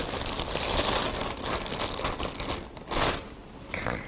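Clear plastic protective bag crinkling as it is pulled off a new camera body, a dense crackle for about three seconds with one louder rustle near the end as it comes free.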